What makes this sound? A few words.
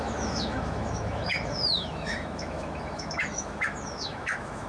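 pheasant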